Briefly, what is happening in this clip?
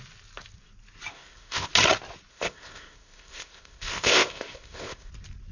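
Hand digging in stony dirt with a pick and a shovel: irregular strikes and gritty scrapes.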